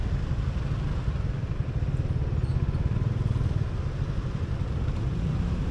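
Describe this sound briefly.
Motorcycle riding in city traffic: steady engine and road noise.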